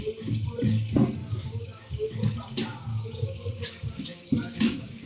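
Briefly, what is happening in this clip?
Avocados being mashed by hand for guacamole: irregular wet squishing, with frequent clicks and knocks of the utensil against the bowl.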